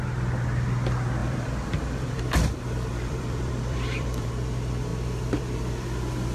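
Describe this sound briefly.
Steady low hum of the motorhome's running Onan generator, with a few light clicks and knocks of someone stepping in through the RV entry door.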